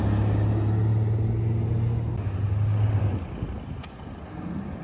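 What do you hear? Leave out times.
Road traffic.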